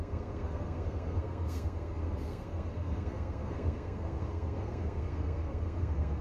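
A vehicle engine running at idle: a steady low hum, with two brief high hisses about one and a half seconds in.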